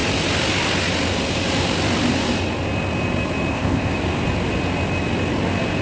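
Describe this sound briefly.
Two-post hydraulic car lift's electric pump motor running steadily as it raises a car, a constant mechanical hum.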